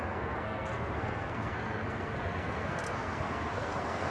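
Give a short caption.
Boeing 777-200ER's twin Rolls-Royce Trent jet engines running steadily as the airliner taxis past.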